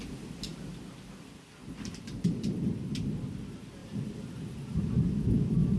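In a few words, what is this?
thunder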